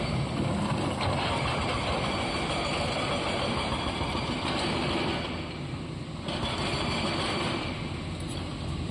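SANY SY225 hydraulic excavator working: diesel engine running under load, with the steel bucket scraping and clattering over broken stone. The noise eases briefly twice in the second half.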